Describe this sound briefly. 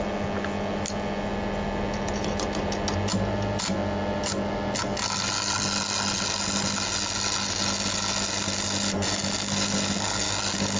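Stick (MMA) arc welding with a small Rockworth AR100 arc welder.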